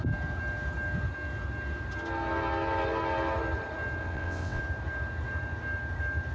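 Air horn of an approaching CSX freight locomotive, still some way off, sounding one chord-like blast about a second and a half long, starting about two seconds in, over a steady low rumble.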